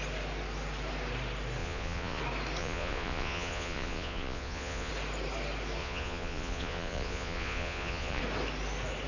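Several 1:10 electric RC touring cars racing, their motors whining in many quick rising and falling pitches as they accelerate out of corners and brake into them.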